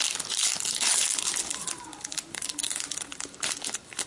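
Foil trading-card booster pack being torn open and handled, its wrapper crinkling in a run of crackles that is louder in the first two seconds and softer after.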